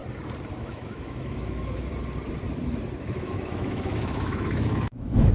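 A steady rushing noise that grows slightly louder, cut off abruptly near the end and followed by a short swelling whoosh.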